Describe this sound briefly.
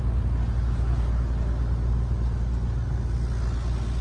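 Engine of a small river ferry running steadily while under way, a deep unchanging drone.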